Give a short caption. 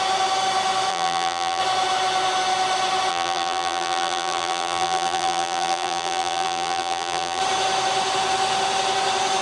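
850 W Rotabroach Element 30 magnetic drill running, its annular cutter boring into a steel guide rail. The motor's whine drops a little in pitch as the cutter takes load, holds steady with a higher whine alongside while it cuts.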